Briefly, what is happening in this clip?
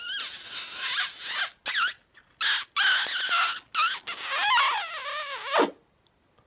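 A man making a string of high-pitched, wavering vocal sounds with pursed lips.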